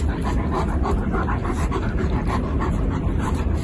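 Dog panting in quick, short breaths during rough play-wrestling with a puppy, over a steady low rumble.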